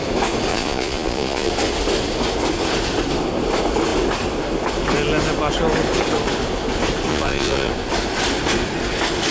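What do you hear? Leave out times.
Train running steadily, heard from inside a carriage: continuous rumble with the clickety-clack of the wheels on the rail joints.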